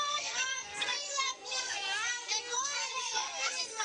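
A group of girls' voices calling out together, high-pitched and overlapping, loud and excited.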